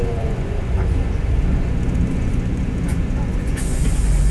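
Cabin noise of a LiAZ-5292 city bus under way: a steady low engine and road rumble, with a faint whine falling in pitch at the start.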